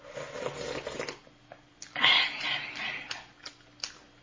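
Sipping and slurping spicy shrimp ramen broth from a bowl: soft sips in the first second, then a louder hiss about two seconds in, followed by a few small clicks.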